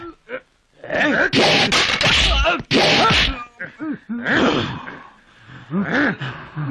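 Fight scene sound: men yelling and grunting with effort, mixed with whacks of wooden staves and heavy thuds. It is loudest from about one and a half to three and a half seconds in, then settles into a few quieter grunts.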